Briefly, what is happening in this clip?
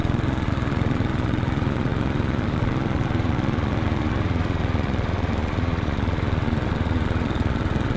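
Hayter rotary lawnmower's small petrol engine running steadily after a pull start. It runs a little slow because only one of its governor springs is fitted.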